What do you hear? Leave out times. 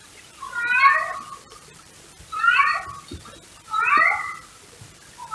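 Male cat outdoors meowing repeatedly.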